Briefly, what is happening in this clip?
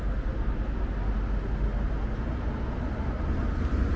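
City street traffic noise heard from a moving bicycle.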